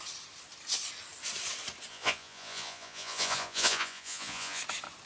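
Paper rustling and sliding as a page of a hardcover picture book is turned by hand, in a series of short crisp rustles.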